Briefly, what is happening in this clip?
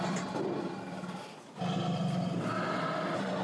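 Lion growling in long low rumbles while it feeds on a piece of meat.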